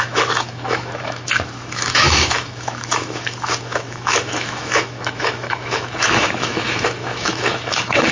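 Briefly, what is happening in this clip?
A person chewing fresh raw greens and herbs close to the microphone: a run of irregular crisp crunches.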